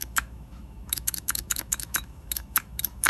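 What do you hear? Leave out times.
Quick runs of sharp plastic clicks from a motorcycle helmet's visor and vents being worked by hand.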